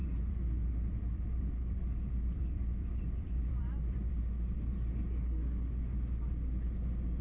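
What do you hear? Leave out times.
Steady low rumble of an EMU3000 electric multiple unit running at speed, heard from inside the passenger cabin.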